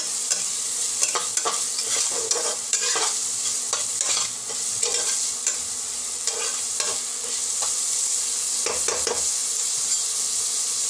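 Chopped onions and green chillies frying in hot oil with a steady sizzle, while a metal spatula stirs and scrapes around the nonstick pot in short, irregular strokes.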